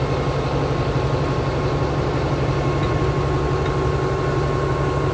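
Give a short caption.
Alsthom diesel-electric locomotive's engine running steadily at low power close by, a deep even drone with a thin steady whine above it, as the locomotive shunts freight wagons.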